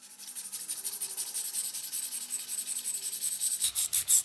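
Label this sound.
sandpaper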